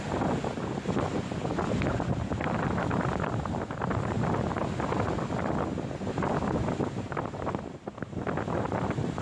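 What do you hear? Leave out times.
Sea waves breaking on a sandy shore, with strong wind buffeting the microphone.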